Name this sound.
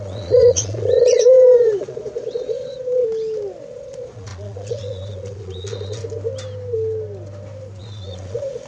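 dove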